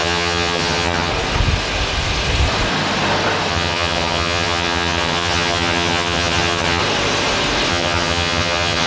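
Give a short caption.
Heavy diesel engines running steadily: a crawler excavator at work and a loaded dump truck pulling away under load.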